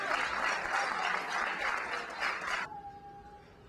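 Audience applauding, cutting off suddenly about three seconds in, then a short faint tone and quiet.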